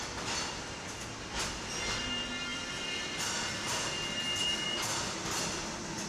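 Disneyland Railroad train rolling along the track, its wheels clacking over rail joints in pairs about half a second apart over a steady rumble. A thin high squeal runs through the middle.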